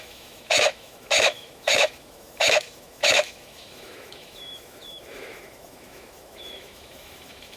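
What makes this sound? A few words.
airsoft rifle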